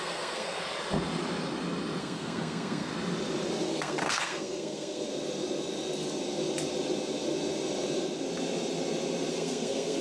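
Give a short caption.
Steady roar of a gas forge burner, with a few scattered sharp metallic clinks and knocks from mild steel flat bar being handled against a bench vise.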